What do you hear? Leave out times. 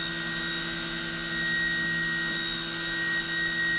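CNC machining centre spindle running at steady high speed with a high whine, over the hiss of coolant jetting from the tool holder.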